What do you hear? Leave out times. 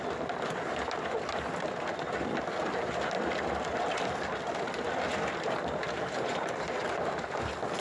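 Live crabs crawling over one another in a plastic drum, making a steady, dense crackle of many small clicks as their shells and legs scrape together and against the plastic.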